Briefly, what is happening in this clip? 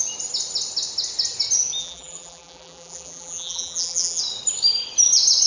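Songbirds singing: high, rapid trilled phrases repeated over and over with short gaps, several overlapping.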